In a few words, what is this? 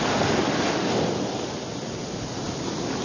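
ocean waves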